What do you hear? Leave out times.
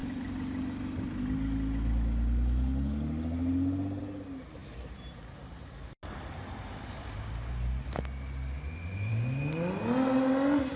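Nissan GT-R's twin-turbo V6 revving, its pitch rising and falling.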